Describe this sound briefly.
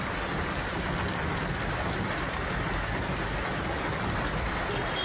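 Heavy rain and floodwater rushing through a street, a loud, dense, steady wash of noise.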